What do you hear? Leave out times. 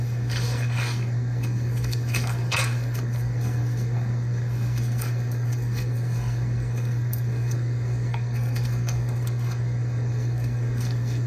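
A few light metallic clicks and ticks as pliers work a cotter pin out of the upper ball-joint castle nut on a truck's steering knuckle. A steady low hum runs underneath throughout.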